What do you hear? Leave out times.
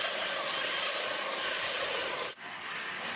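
RC monster-truck robot platform driving: motor and drivetrain whirring along with tyre and terrain noise.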